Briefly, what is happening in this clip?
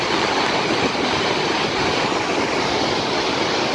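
Gokak Falls on the Ghataprabha River in flood, a steady, dense rush of heavy water plunging into the gorge; the high flow fills the whole sound.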